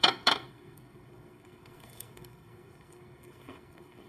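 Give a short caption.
Crispy batter-coated fried chicken strip crunching as it is bitten and chewed close to the microphone.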